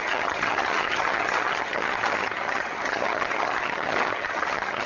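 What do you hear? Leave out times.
Audience applauding: long, steady clapping from many hands.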